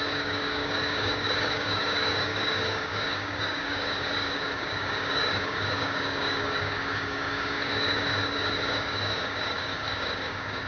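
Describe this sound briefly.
Car driving at highway speed: steady tyre and engine noise with a low drone, and a faint high whine that comes and goes.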